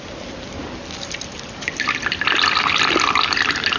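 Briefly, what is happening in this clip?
Milky doburoku (unrefined sake) dripping from a squeezed cloth bag of fermented rice mash into a stainless steel mesh strainer and bowl: scattered single drips.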